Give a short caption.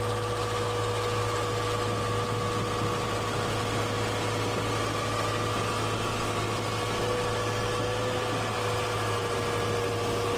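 Diesel engine of a Volvo EWR150E rail-road wheel excavator running as it drives a rotating snow sweeper broom, with a steady whine over the engine hum.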